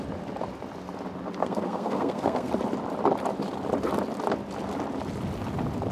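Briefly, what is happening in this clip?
BMW X3 G45 prototype driving slowly over loose gravel and rock.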